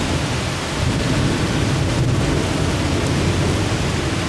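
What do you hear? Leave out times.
Thunder rumbling low and long, swelling and fading again and again, over the steady hiss of rain.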